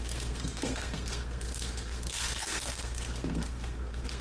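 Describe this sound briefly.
Trading cards handled and sorted by hand: a run of brisk, irregular rustles and slides as cards are drawn from a stack and dropped onto piles on a padded mat, some strokes louder than others.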